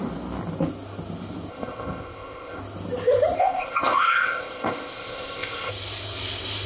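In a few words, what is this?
escaping gas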